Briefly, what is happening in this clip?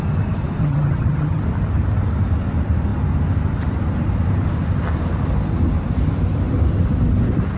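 Street traffic going by, a steady low rumble.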